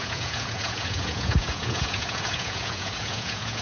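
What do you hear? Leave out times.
Steady rain during a thunderstorm.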